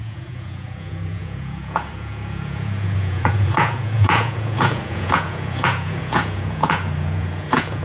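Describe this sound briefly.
Kitchen knife chopping spring onions on a cutting board: a few scattered cuts.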